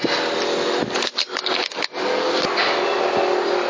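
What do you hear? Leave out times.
.22 PCP air rifle being fired and cycled.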